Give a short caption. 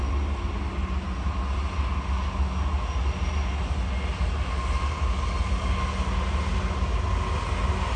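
Several Norfolk Southern diesel-electric locomotives passing close by, a deep steady engine rumble with rail and wheel noise.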